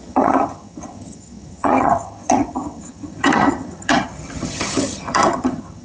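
Hard resin statue parts being handled and tried against a base: about eight separate light knocks and scrapes, with a brief hissing rub near the start and again just after the middle.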